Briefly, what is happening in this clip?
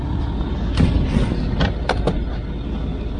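Land Rover Discovery 4 engine idling steadily with the driver's door open, with scattered knocks and clicks of gear being handled at the door.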